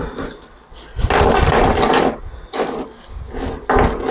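Plastic bubble-wrap packaging rustling in the hands, with knocks of small metal clips and holders being set down on a wooden desk. It comes in several irregular bursts, the longest about a second in.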